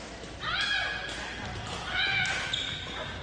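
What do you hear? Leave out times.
A badminton rally on a hardwood gym floor.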